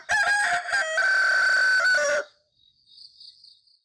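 A rooster crowing once, a loud call lasting about two and a half seconds, followed by faint high bird chirps.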